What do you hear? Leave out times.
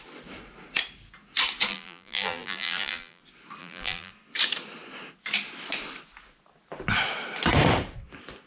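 Metal engine parts and tools being handled: a run of short clicks and knocks.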